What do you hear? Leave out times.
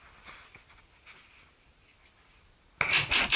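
Paintball markers firing rapid strings of shots from inside a wooden bunker.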